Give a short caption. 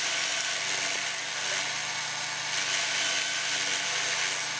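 Excello milling machine running.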